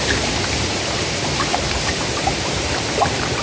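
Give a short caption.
Small lake waves splashing and lapping against shoreline rocks, in uneven bursts over a steady wash.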